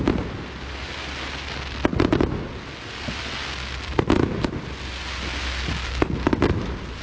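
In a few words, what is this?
fireworks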